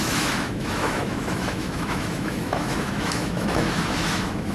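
Hands unfolding and smoothing new raw denim jeans on a wooden table: the fabric rustles and rubs, with a few light clicks scattered through.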